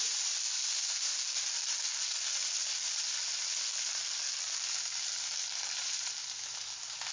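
Freshly washed fenugreek (methi) leaves sizzling in hot oil in a steel kadhai, with a dense hiss that is loudest at the start and eases off slowly.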